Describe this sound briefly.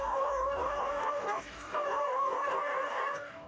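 A dog giving long runs of high, wavering yelping and whining cries, three runs with short breaks between, as it faces off against a leopard. A steady low hum runs underneath.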